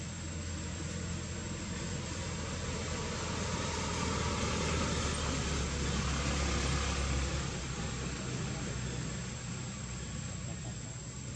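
A motor vehicle passing by: a low rumble and road noise that swell to a peak about six and a half seconds in and then fade, over a steady high-pitched tone.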